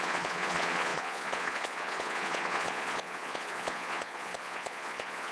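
Concert audience applauding, a dense, steady clapping that eases off a little about three seconds in.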